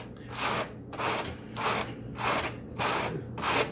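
Raw sheep's wool being hand-carded between two wooden hand carders: repeated scratchy brushing strokes of the carders' teeth through the fleece, about two strokes a second. This is the carding stage that pulls the fibres into one direction and shakes out the trash before spinning.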